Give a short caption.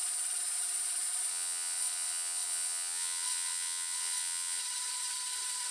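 Countertop glass-jug blender motor running steadily while blending soup liquid.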